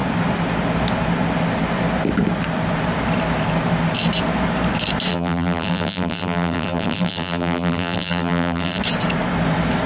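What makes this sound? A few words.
scraping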